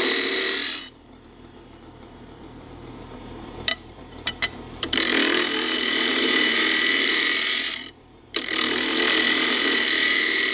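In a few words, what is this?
wood lathe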